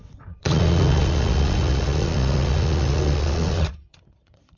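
Cordless brushless drill running at a steady speed for about three seconds, boring into the metal ring mechanism of a leather planner to free it. It starts and stops abruptly, and a brief click comes just before it starts.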